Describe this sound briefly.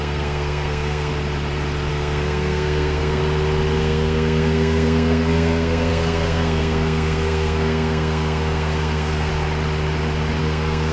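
Motorcycle engine running at a steady cruise over road and wind noise.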